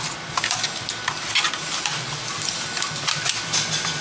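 Irregular plastic clicks and snaps as a ThinkPad T400s keyboard is pried up and lifted out of its frame with a small tool, with the sharpest snap about two seconds in.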